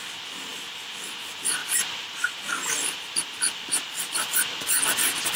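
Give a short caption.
Pencil sketching on paper.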